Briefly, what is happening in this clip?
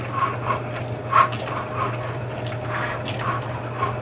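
Cricut Maker cutting machine's motors running.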